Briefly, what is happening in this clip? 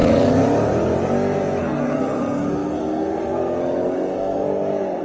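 Street-race cars launching from a standing start.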